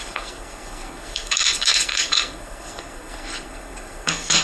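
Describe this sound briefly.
Plywood pieces of a homemade corner clamp being handled on a work surface.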